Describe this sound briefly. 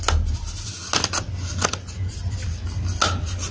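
Lens hood being twisted onto a camera lens by hand: a series of small clicks and scrapes.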